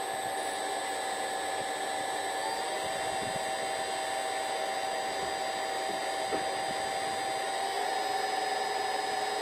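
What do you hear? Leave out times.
Air-cooled CNC spindle motor running on a variable-frequency drive: a steady electric whine made of several tones. Its pitch steps up a few times as the drive frequency is raised from about 32 Hz to 70 Hz.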